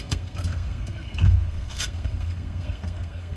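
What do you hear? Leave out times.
Handling noise in a light-aircraft cockpit: scattered knocks, clicks and paper rustles as a clipboard and papers are handled, over a steady low rumble that swells irregularly.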